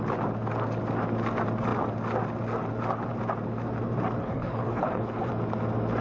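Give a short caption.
Slow-speed twin-shaft shredder crushing a hopperful of branches and brush: a steady engine drone under dense, irregular cracking and snapping of wood.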